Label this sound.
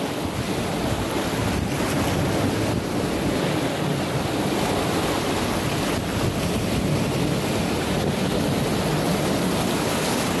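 ocean waves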